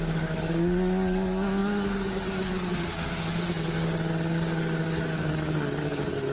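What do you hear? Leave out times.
Yamaha Banshee quad's two-stroke twin engine, a 421 stroker build, running under steady throttle on a dirt trail, heard close from the back of the quad.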